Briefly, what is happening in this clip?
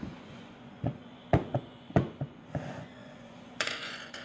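A small 12-volt lead-acid battery's plastic case being handled and shifted about on a hard table top: scattered knocks and clicks.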